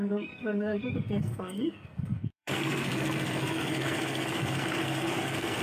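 A woman speaking, then after an abrupt cut a steady mechanical hum with an even low drone for about three seconds, which cuts off suddenly.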